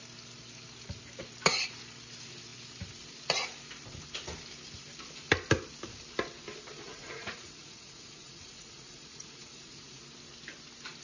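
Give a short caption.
Beef and broccoli being stirred in a ceramic-lined skillet.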